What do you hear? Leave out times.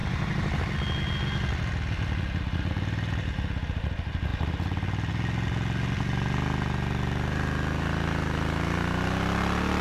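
1978 Ducati 900's air-cooled V-twin engine pulling through the gears under acceleration.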